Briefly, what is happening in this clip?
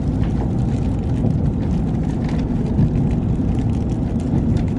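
Steady low rumble of a Shinkansen bullet train running on its track, heard from inside the passenger car.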